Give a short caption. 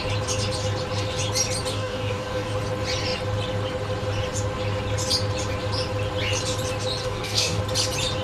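Small caged birds chirping in short, scattered bursts over a steady hum.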